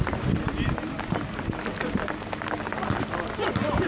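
Outdoor ambience at an amateur football pitch: scattered, irregular light taps and knocks over a low background, with faint distant voices.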